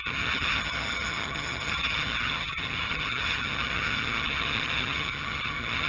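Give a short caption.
Wind rushing over the microphone and longboard wheels rolling on asphalt at speed on a downhill run.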